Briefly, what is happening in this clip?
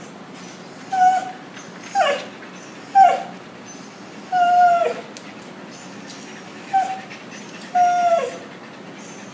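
Husky puppies whimpering and yelping.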